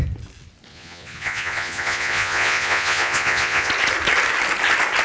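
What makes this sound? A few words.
audience applause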